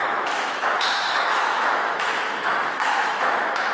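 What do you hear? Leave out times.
Table tennis ball clicking back and forth between paddles and the table in a series of rallies, with short pauses between points. Voices can be heard in the background.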